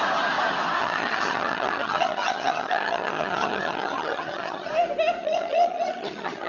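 Theatre audience laughing together, the laughter slowly thinning toward the end.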